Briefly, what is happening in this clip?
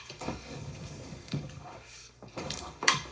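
A few sharp clicks and soft knocks from eating at a dinner table.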